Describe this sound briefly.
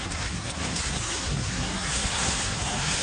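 Wind rushing over a handheld phone's microphone, a steady noise with a heavy low rumble.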